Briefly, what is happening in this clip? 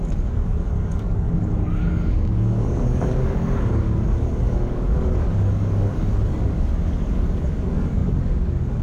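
Alfa Romeo Giulia Quadrifoglio's twin-turbo V6 heard from inside the cabin, its note climbing and dropping in pitch several times as the car accelerates and lifts, over a steady low road and tyre rumble.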